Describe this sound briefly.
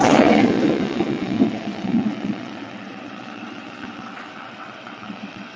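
Pickup truck engine running as the truck drives past close by and pulls away on a dirt road.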